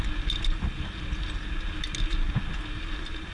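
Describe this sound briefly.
Bicycle riding over a concrete sidewalk: a steady rumble of tyres and frame, with irregular knocks and rattles as the wheels cross the pavement joints.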